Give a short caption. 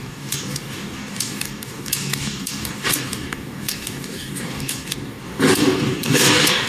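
Metal tweezers clicking and tapping against a small steel dish as mango worm larvae are picked out and sorted, in scattered sharp clicks at an uneven pace.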